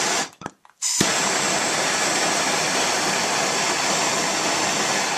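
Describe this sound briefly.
Handheld gas torch flame hissing steadily as it heats brass for silver soldering. It is shut off and relit several times.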